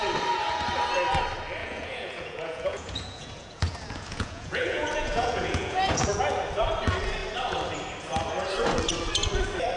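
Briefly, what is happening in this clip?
Basketballs bouncing on a gym floor, many separate thuds throughout, mixed with indistinct players' voices and calls.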